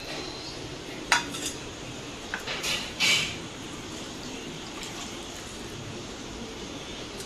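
Steel bowls and a spoon clinking a few times, with a short splash of coconut water poured from a cut green coconut into a steel bowl a little after the middle.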